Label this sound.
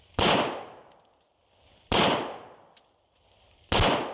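handgun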